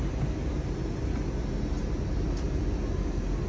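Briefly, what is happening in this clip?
Steady, low rushing noise inside a jet airliner's cabin in flight, from its turbofan engines and the air streaming past the fuselage.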